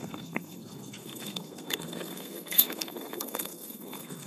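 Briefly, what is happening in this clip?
Small wood fire in a mud stove crackling.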